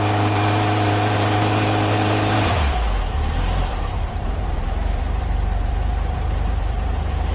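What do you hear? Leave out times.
Brand-new 1600cc air-cooled Volkswagen flat-four running on an engine stand through easy load cycles.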